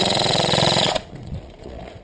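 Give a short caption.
Airsoft replica rifle firing on full auto in rapid, evenly paced shots: a short burst.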